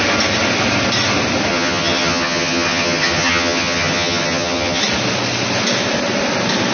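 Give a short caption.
Vegetable strips sizzling as they are stir-fried in a metal wok, with the spatula clicking and scraping against the pan.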